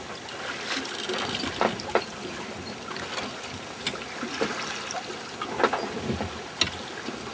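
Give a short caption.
Water washing and trickling along the stern of a sailboat sailing downwind at about three knots, rising and falling in surges with the swell. Occasional short sharp knocks are heard through it.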